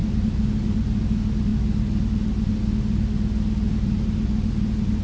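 Room air-conditioning unit running with a steady low hum and rumble, loud enough that it was first taken for an earthquake.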